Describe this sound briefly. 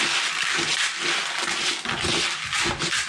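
A hand stirring a plastic bucket of fishing pellets and cooked hempseed. The grains rustle and click continuously against each other and the bucket.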